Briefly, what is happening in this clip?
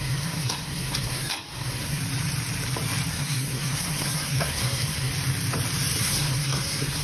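Chicken, onion and green bell pepper strips sizzling in a nonstick frying pan, stirred with a wooden spatula that scrapes and taps the pan in many small ticks, over a steady low hum.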